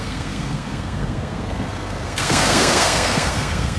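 Small waves lapping on the beach, with wind buffeting the microphone and a louder wash of surf about two and a half seconds in. A distant jet ski's engine hums faintly underneath.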